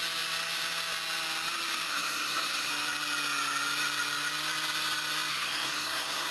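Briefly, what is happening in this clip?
Suzuki PV 50 cc two-stroke moped engine revving hard.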